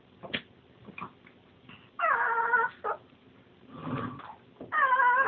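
Cat yowling twice, about three seconds apart, each a drawn-out wavering call of about half a second, with a rougher, lower noise between the two.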